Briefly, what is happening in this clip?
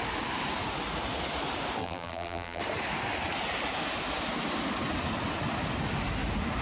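Vehicles passing on a wet street, a steady hiss that swells and fades several times, with a low rumble as the louder ones go by.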